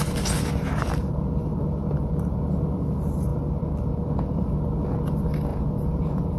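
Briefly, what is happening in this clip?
Soft mouth sounds of someone chewing and working a mouthful of dry white powder.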